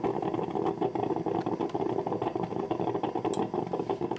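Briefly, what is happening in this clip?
Black & Decker TCM 411 thermal carafe drip coffee maker brewing.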